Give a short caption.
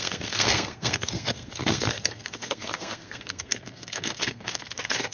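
Clear plastic packaging bag crinkling and rustling as it is handled and a part is pulled out of it, in a dense run of irregular crackles.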